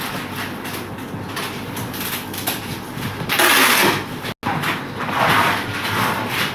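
Printed protective plastic film being cut and peeled off aluminium composite cabinet panels: scratchy scraping and tearing, loudest in a burst about three and a half seconds in.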